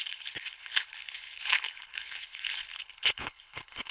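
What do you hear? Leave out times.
A stack of 2010 Score trading cards being shuffled and flipped through by hand: quick rustling and clicking of card stock sliding and snapping against itself.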